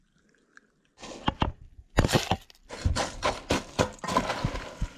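Frozen contents of a metal mixing bowl tipped into a blender jar, a dense clattering run of knocks and rattles that starts about a second in.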